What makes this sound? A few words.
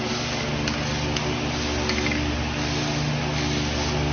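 air spray gun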